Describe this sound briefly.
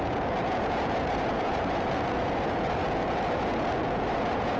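Motorcycle cruising at steady highway speed: the engine runs evenly under a dense, loud rush of wind on the mounted camera's microphone.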